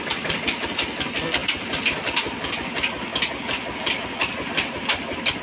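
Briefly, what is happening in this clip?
A belt-driven village flour mill (atta chakki) running: a steady mechanical din with a fast, unbroken clatter.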